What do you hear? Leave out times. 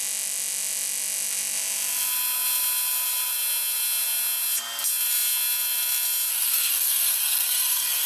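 AC TIG welding arc on aluminium, filling a hole with hand-fed filler rod: a steady electric buzz with many even overtones.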